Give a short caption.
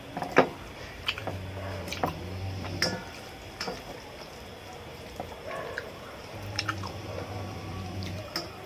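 Rice being mixed and gathered by hand on a steel plate.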